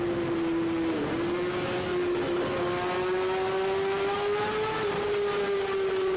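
Yamaha YZF-R6 sport bike's inline-four engine running at steady high revs under way, heard from the rider's seat. Its pitch dips briefly about half a second in, then climbs slowly. The sound carries a tunnel's echo.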